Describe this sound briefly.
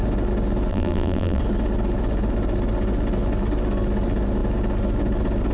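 Engine idling steadily: a constant low hum that holds one pitch throughout.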